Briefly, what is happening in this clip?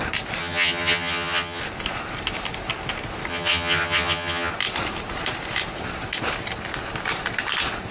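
Small screwdriver working the screws out of a laptop's plastic bottom panel: scattered, irregular small clicks and light taps of the driver tip and screws against the case, over a faint steady hum.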